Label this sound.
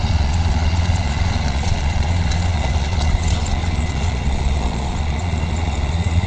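motorcycle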